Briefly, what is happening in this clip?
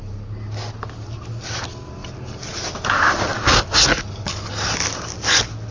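White foam packing blocks being handled and pulled from a box, rustling and scraping against each other and the cardboard.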